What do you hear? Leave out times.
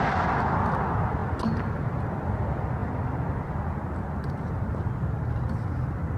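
Kick scooter wheels rolling on concrete past the camera with a few clacks.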